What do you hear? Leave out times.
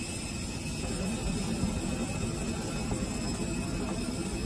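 Jet aircraft engines running on an airport apron.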